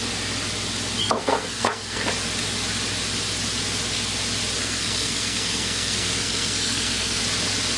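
Burger patties sizzling steadily on a hot electric griddle, with a few brief louder sounds about a second in.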